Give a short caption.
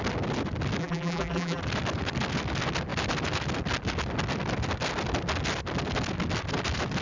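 Steady wind buffeting on a motorcycle-mounted camera's microphone at road speed, with the motorcycle running underneath.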